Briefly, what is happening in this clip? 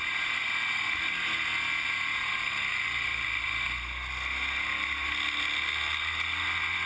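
A motor vehicle's engine running, its pitch slowly rising and falling as the speed changes, under a steady loud rush of wind and road noise.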